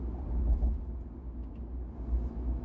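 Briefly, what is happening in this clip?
Car driving along: a steady low rumble of tyre and engine noise, with a few brief clicks and bumps.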